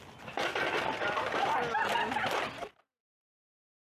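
A group of people yelling and scrambling through leafy undergrowth, with crackling and rustling of trampled plants. The sound cuts off abruptly about three seconds in.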